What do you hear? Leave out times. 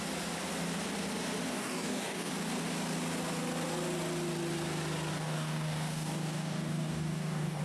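A small coast guard rescue boat's motor running at speed as the boat passes close, over the rush of its spray and wake. The engine grows louder.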